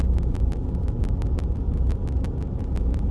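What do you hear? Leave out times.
Steady low rumble of a car driving.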